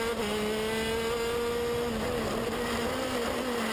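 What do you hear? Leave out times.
KZ2 kart's 125cc two-stroke shifter engine, heard on board at racing speed. Its pitch climbs and drops again and again as the kart accelerates down the straights and brakes and shifts for the corners.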